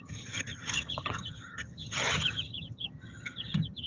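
Young chicks peeping: a steady run of short, high, falling cheeps, several a second. A brief rustle comes about halfway through.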